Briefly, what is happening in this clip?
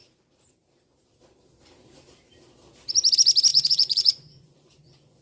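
A caged male scarlet minivet calling.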